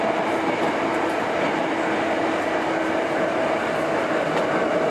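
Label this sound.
train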